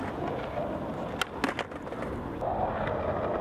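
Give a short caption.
Skateboard wheels rolling on asphalt, with several sharp clacks of the tail popping and the board landing.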